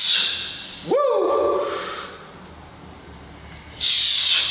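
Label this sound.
breathing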